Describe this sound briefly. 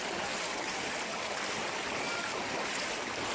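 Steady rush and splash of shallow river water as a group of people wades through it on foot.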